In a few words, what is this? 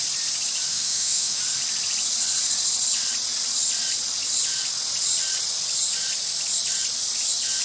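insects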